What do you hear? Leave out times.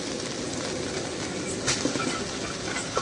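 Shredded cabbage and carrots sizzling in a hot wok, stirred and tossed with a metal spatula that scrapes and clicks against the pan.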